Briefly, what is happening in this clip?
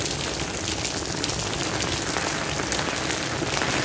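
Heavy rain pouring steadily, with water streaming off an edge and splashing onto wet tiles and garden plants.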